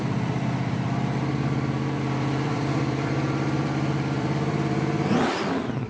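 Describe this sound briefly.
Blower-supercharged V8 in a Dodge Charger. A first burst of sound cuts off sharply.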